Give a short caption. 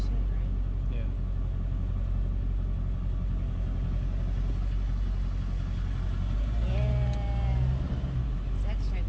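Pickup truck's engine running steadily, heard as a low hum from inside the cab.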